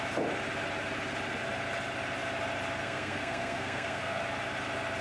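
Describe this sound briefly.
Portable bandsaw mill's small gas engine idling steadily, not under load.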